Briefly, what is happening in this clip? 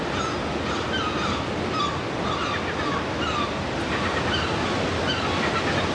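Surf washing steadily on a rocky shore, with many short, high, repeated calls of seabirds from the cliff colony overhead.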